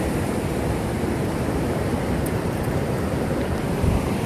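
River rapids rushing over rock: a steady, even rush of water.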